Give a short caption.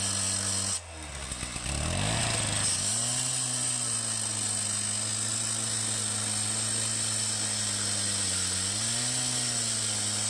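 Tractor engine idling low with a few clanks.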